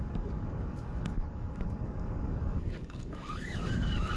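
Wind rumbling on the microphone of a body-worn camera, with a sharp knock a little over a second in.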